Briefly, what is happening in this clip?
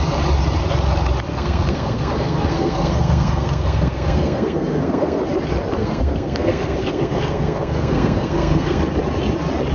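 Motorcycle engine running steadily while riding on a dirt road, with wind rushing over the microphone. The engine's steady note thins out briefly a couple of times.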